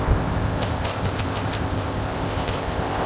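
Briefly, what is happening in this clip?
City street traffic heard from a moving bicycle: a steady rush of car and road noise.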